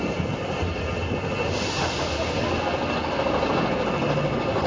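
Expedition Everest roller coaster train rolling along its track, a steady running noise that turns hissier about two seconds in.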